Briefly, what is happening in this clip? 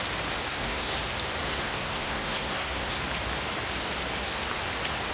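Steady rain falling, an even hiss with fine drop patter that holds at one level throughout.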